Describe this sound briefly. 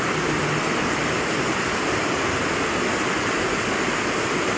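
Water pouring over a low concrete weir into a river pool.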